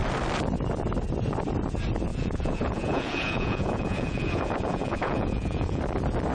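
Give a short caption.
Fiat 850 Spyder's engine driven hard through an autocross course, heard from the open cockpit under heavy wind noise on the microphone.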